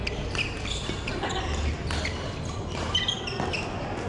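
Badminton rally: sharp racket strikes on the shuttlecock at irregular intervals, mixed with short high squeaks of court shoes on the mat.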